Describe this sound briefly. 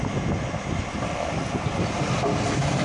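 Diesel engines of heavy-duty rotator tow trucks running steadily.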